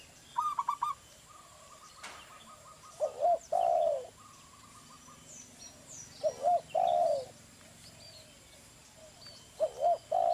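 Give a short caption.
Zebra doves and spotted doves cooing.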